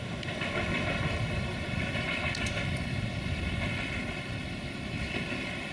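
VT614 diesel multiple unit running along the line: a low diesel rumble with steady higher tones over it, growing a little louder about half a second in and easing off near the end.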